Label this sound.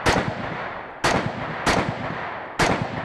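rifle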